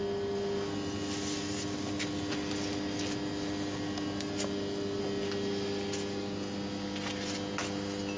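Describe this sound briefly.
Steady electric motor hum of the hydraulic press's power unit running idle.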